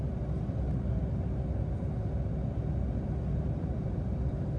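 Cabin noise from a window seat over the wing of a Boeing 757-232 in its climb after takeoff: the Pratt & Whitney PW2037 turbofans at climb thrust and the airflow make a loud, steady rumble with a steady hum above it.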